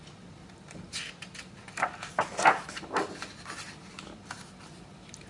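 Paper rustling as a large picture-book page is turned and smoothed flat by hand: a few soft swishes and rubs over about two seconds.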